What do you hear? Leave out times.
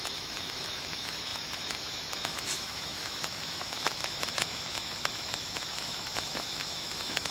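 Rain falling: scattered sharp drop ticks over a steady hiss.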